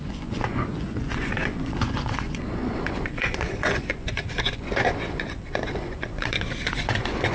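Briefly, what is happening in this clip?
A small pocket knife and its cardboard gift box being handled.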